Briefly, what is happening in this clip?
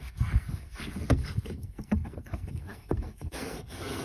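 A wet wipe rubbing over a car's plastic interior door trim and door sill.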